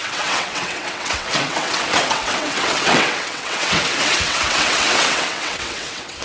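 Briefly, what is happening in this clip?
Large sheet of clear plastic film crinkling and rustling as hands pull it off a children's ride-on electric car: a dense, continuous crackle that swells and fades with the handling.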